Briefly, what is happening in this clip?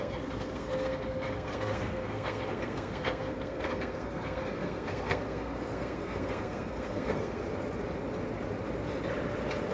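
Train rolling past slowly: a steady rumble with a constant hum and scattered clicks of wheels over the rails.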